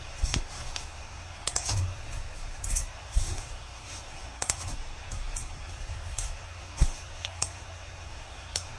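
Irregular clicks of a computer mouse and keyboard, a few sharp ones standing out, over a low steady hum.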